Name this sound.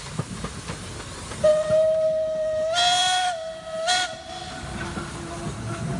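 steam whistle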